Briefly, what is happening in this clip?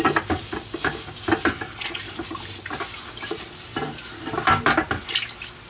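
A brass wire brush scrubbing a greasy engine part in a bucket of degreaser and water.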